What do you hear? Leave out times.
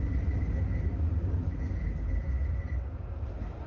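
Electric tram running along its track, with a heavy, steady rumble from the wheels and running gear.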